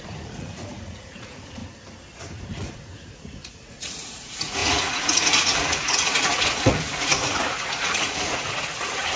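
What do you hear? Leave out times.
Water snails being washed by hand in a steel bowl in a stainless steel sink: water sloshes and shells click against the bowl.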